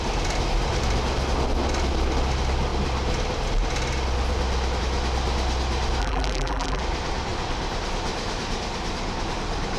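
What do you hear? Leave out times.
Class 143 Pacer diesel railbus heard from on board, running along the track.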